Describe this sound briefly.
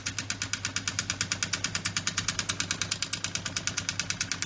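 Fleischmann 105 toy steam engine running after its flywheel is flicked over: a rapid, even chuffing that builds up.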